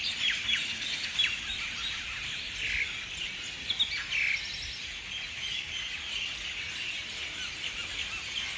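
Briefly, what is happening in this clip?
Many birds chirping and calling together in a dense, unbroken chatter.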